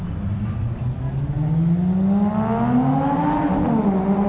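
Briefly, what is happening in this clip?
A car engine accelerating past.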